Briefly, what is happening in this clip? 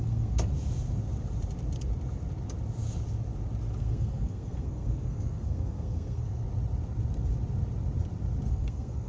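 Car driving on an unplowed snow-covered road, heard from inside the cabin: a steady low rumble of engine and tyres, with a low hum that comes and goes and scattered brief knocks and bumps.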